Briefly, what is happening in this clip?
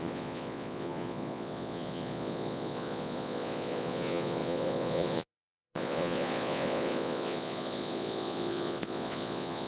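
Steady, high-pitched drone of insects in a chorus.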